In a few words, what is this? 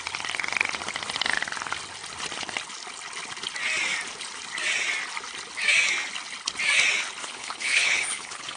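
birds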